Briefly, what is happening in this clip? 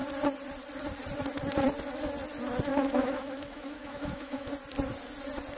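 Honeybees buzzing in large numbers around an opened hive, a dense steady drone that swells and eases, from a colony the beekeeper calls the most aggressive in the apiary. Scattered short clicks and knocks run through it.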